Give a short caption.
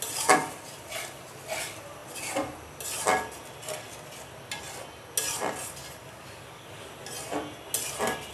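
Metal spatula scraping and stirring spice paste in an aluminium karahi.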